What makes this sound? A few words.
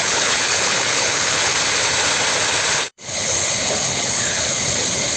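noise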